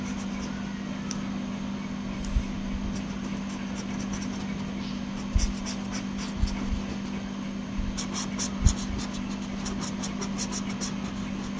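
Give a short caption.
Felt-tip marker scratching quickly back and forth on paper in bursts of short colouring strokes, faint, over a steady low hum. A few light knocks.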